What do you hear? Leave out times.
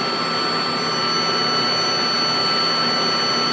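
Steady high-pitched turbine whine over a rumble of engine noise.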